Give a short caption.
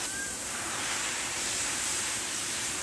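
Steady hiss of background noise.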